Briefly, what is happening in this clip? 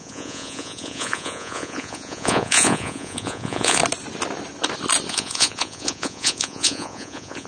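Close-miked eating: quiet chewing.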